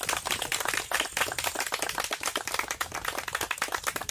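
A small group of people applauding by hand: a dense, irregular patter of claps.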